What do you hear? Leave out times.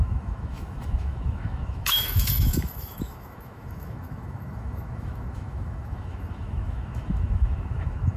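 Low wind rumble on the microphone.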